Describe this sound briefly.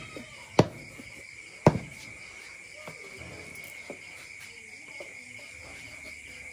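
Knife chopping pork belly into small pieces on a chopping board.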